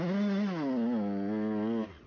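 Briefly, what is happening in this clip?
KTM SX 125 two-stroke motocross bike engine being ridden, its pitch rising and falling with the throttle.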